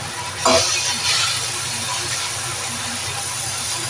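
Stir-fry sizzling in a hot wok with oil. A sudden loud burst of sizzle comes under a second in as wide rice noodles are tipped in from a metal bowl. A steady hiss follows as they are tossed with a spatula.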